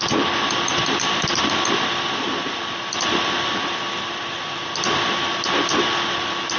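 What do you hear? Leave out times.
Computer keyboard and mouse clicking in quick irregular clusters.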